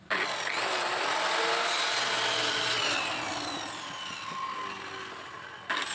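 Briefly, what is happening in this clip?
Handheld electric circular saw cutting a wooden board. The motor spins up and whines steadily.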